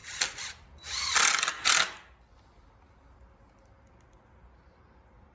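Cordless DeWalt drill driving a screw into a wooden frame: a short burst, then a longer run of about a second ending in a brief final spurt, all within the first two seconds or so.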